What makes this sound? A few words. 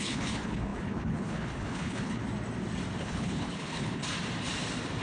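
machine hum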